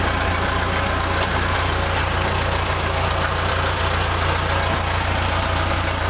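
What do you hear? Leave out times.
Diesel engine of a Caterpillar 416 backhoe loader idling steadily.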